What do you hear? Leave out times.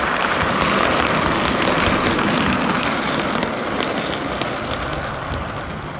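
H0 scale model train, a ЧМЭ3 diesel shunter with wagons, running on metal track: a steady electric motor whir with fast, fine clicking of wheels over rail joints and points.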